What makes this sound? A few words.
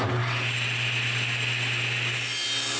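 table saw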